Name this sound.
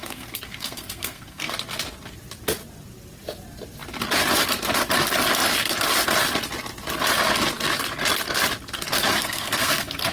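plastic bag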